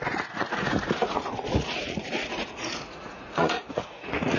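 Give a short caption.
Cardboard packaging and parts being handled: irregular knocks, taps and rustling.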